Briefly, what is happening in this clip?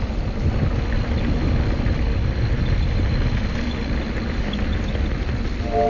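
Mountain bike riding along a dirt farm trail: rattling and clicking from the bike over the rough ground.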